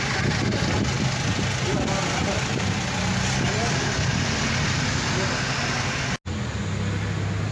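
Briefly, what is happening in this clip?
Town street ambience.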